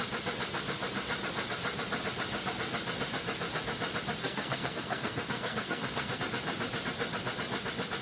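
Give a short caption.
The narrow-gauge steam tank locomotive The Countess, a Beyer Peacock 0-6-0T, running along the line with a steady, rapid exhaust beat and the hiss of steam, heard close up from the engine itself.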